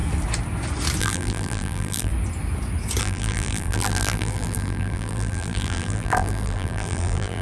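Fillet knife cutting and scraping along an alligator gar's back, slicing the backstrap meat free from the hard scaled hide, in soft intermittent strokes with one sharp knock near the end, over a steady low rumble.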